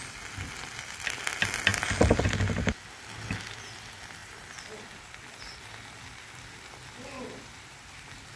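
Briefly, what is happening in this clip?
A knife cutting through cooked eggplant in an earthenware tagine, with crackly scraping and sharp clicks of the blade against the clay.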